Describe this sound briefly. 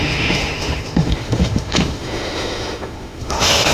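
Close-up chewing and wet mouth sounds of a person eating a mouthful of rice and fish curry, with short lip smacks and clicks.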